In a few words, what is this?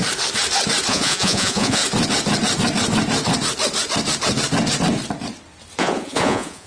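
hacksaw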